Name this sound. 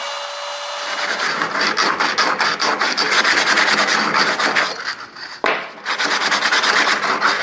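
sandpaper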